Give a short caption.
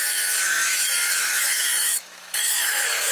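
Electric angle grinder with an abrasive disc grinding the steel blade of a billhook, a steady high rasping whine.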